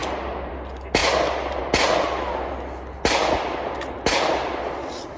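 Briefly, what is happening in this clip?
Pistol gunshots.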